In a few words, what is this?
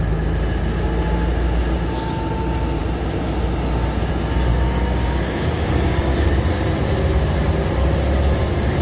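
train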